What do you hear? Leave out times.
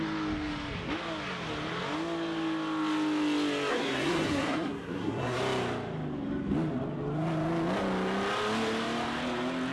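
Classic Ford racing cars, Capri RS and Escort RS widebody, accelerating hard past one after another. Loud engines rev up through the gears, and the pitch drops as each car goes by.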